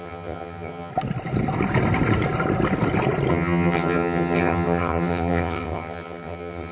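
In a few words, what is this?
scuba bubbles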